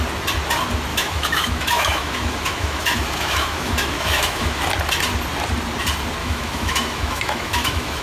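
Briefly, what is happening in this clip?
Irregular light clicks and taps of plastic toy kitchen utensils as a baby monkey handles and mouths them, over a steady low rumble.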